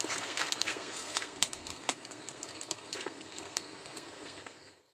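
Dense crackling and snapping of dry twigs and leaves: a spray of sharp clicks over a rustling hiss. It cuts out briefly near the end.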